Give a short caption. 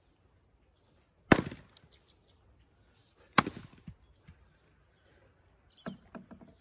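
Axe splitting firewood rounds.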